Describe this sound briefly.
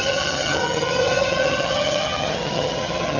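Electric multiple unit pulling away, its traction motors whining in several tones that climb in pitch in steps as it accelerates, over the rumble of the wheels. The sound grows louder as the train passes and fades as it leaves.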